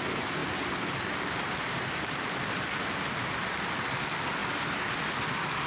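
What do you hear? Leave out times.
HO-scale model freight wagons rolling past on model railway track.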